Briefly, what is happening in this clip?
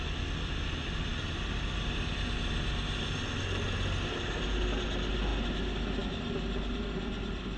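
Kubota B2650 compact tractor's three-cylinder diesel and its front-mounted 2782B snow blower running, the blower's auger and impeller throwing snow with a steady mechanical whir over the engine hum.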